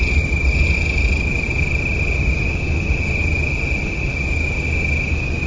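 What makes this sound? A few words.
insects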